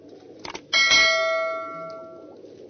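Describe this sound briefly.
A flock of domestic pigeons cooing steadily.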